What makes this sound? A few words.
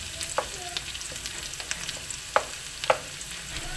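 frying food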